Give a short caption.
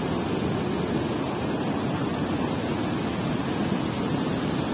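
Mountain stream cascading over boulders: a loud, steady rush of white water.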